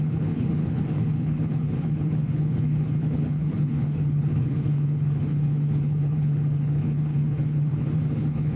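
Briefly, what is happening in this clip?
Cabin noise of an ATR 42-600 turboprop in flight, heard beside the engine: its Pratt & Whitney Canada PW127 turboprop and six-blade propeller give a steady drone with a strong, even low hum.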